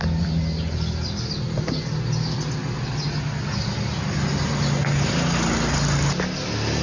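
Steady low hum of an idling engine, with a few light clicks and knocks.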